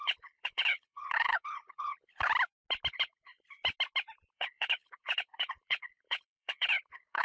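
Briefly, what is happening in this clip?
Common moorhens giving fighting calls: a rapid, uneven run of short, sharp clucking and croaking notes, one after another.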